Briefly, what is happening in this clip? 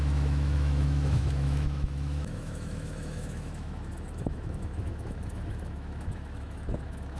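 Off-road 4x4 jeep engine running steadily at a constant pitch.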